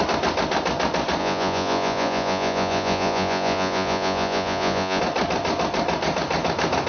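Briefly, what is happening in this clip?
CNY E960 computerized embroidery machine stitching a design, its needle running in a fast, steady rhythm.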